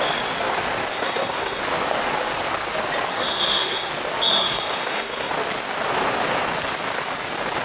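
Subway platform ambience: a steady hiss, with two brief high-pitched squeals a little under a second apart near the middle.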